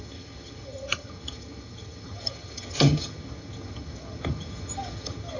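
Wire soap cutter drawn down through a soap loaf, with a sharp click about two and a half seconds in and a smaller one a second and a half later. Faint short whines that glide in pitch come and go around them.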